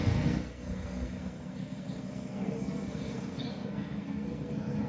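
Steady low engine rumble, with a few faint short high chirps in the second half.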